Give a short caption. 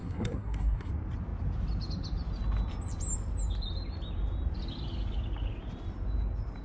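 Small birds chirping and singing.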